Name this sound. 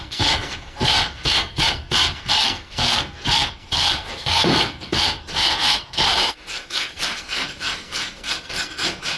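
screed bar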